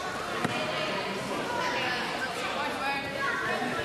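Indistinct chatter of several voices in a large gym, with a single sharp thud about two-thirds of a second in.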